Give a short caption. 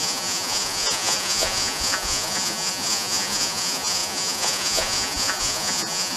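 Crickets chirping in a steady, high, evenly pulsing chorus, with a few faint clicks as a small camera on a tripod is handled.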